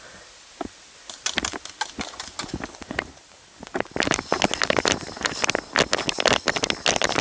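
Running footsteps on grass with gear clattering close to a head-mounted microphone. A few scattered clicks come first, then about four seconds in a dense, irregular run of sharp thuds and rattles several times a second.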